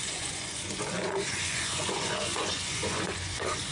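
Ground tomato and fried onions sizzling in hot oil in a clay pot. A steel spoon stirs and knocks against the pot in a few short clicks.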